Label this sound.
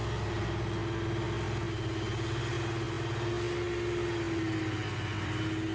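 truck engine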